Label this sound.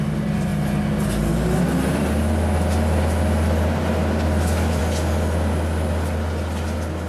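track loader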